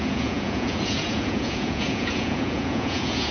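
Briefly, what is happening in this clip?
Match-making machinery running with a steady, dense mechanical clatter of many small clicks.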